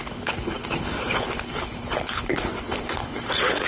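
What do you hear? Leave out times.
A crunchy bite into a Burger King double Whopper, close to the microphone.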